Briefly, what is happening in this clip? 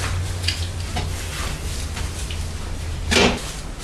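Paintbrush scrubbing oil paint onto a stretched canvas in quick, repeated strokes.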